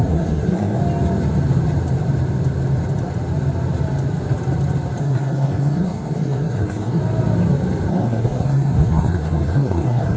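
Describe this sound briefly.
Car driving on a wet road, heard from inside the cabin: a steady low rumble of engine and tyres with road hiss. A faint wavering tone drifts up and down above it.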